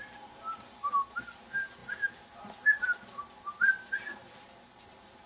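A person whistling a tune: a string of short notes stepping up and down in pitch, about two or three a second. The whistling stops about four seconds in.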